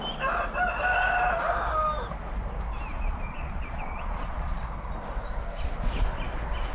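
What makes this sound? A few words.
rooster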